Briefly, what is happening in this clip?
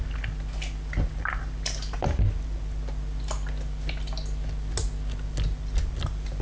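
Wet, sticky slime being squished and worked, with scattered clicks and small pops at an uneven pace.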